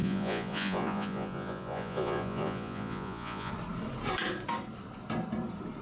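A few scattered sharp knocks and clatters of wood and metal, the first and loudest leaving a low ring for a second or so, as a wooden board holding a row of hanging balls is handled and drawn away to release them.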